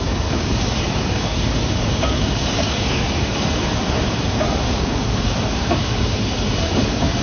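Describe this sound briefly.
Marinated pork tenderloin pieces sizzling on a hot grill grate.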